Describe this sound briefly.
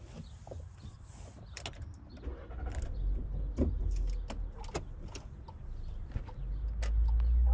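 A few sharp clicks and knocks inside a car cabin.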